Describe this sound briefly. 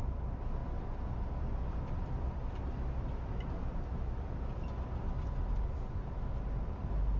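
MAN TGX semi truck on the move: steady engine and road rumble, heaviest in the bass.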